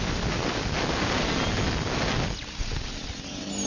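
Handheld angle grinder cutting metal on a motorcycle frame, a steady grinding noise with a high whine over it. Near the end the grinder comes off the work and its whine falls steadily as the disc spins down.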